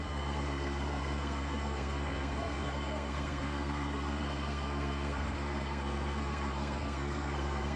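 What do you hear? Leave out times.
Passenger motorboat's engine running steadily under way, heard from on board.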